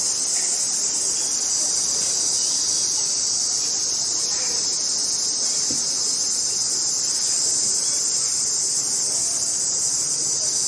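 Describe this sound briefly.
Steady, high-pitched drone of an insect chorus of crickets or cicadas, unbroken throughout.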